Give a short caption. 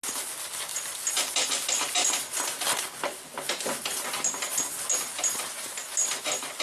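A towel wet with wax and grease remover scrubbed hard over sticker adhesive on a car door panel.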